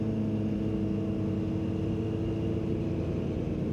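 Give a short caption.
Motorcycle engine heard from on board while riding, its note rising and falling gently with throttle and gear changes.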